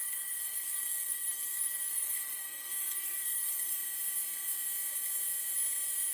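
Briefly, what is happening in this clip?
Tool and cutter grinder running steadily, its fine-grit wheel taking very light grinding passes along the cutting edges of a milling cutter's teeth.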